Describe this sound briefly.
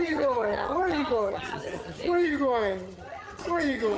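Several people talking over one another at once, a steady stream of overlapping conversational voices, with a constant low hum underneath.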